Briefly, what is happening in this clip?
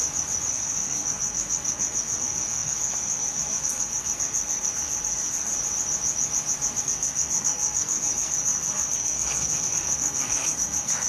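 Cricket-like insect trill: a steady, fast, high-pitched pulsing chirr that never pauses, with a faint steady hum beneath it.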